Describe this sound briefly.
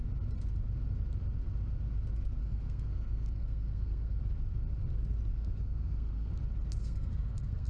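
Steady road noise heard from inside a moving vehicle: a deep, even rumble of engine and tyres, a faint steady whine, and scattered light rattles and clicks.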